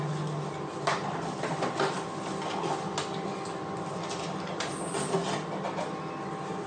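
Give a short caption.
Books and a cardboard box being handled: scattered knocks and rustles as books are lifted out of the box and set down.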